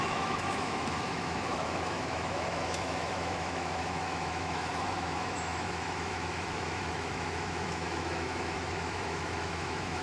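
Steady background noise of an indoor badminton hall: a constant low hum with a few faint sharp clicks scattered through. A brief voice sounds right at the start.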